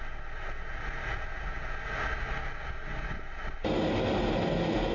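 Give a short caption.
F-16 fighter jet's engine heard from inside the cockpit, a loud, steady mix of engine and airflow noise with a faint steady whine as the jet rolls along the runway.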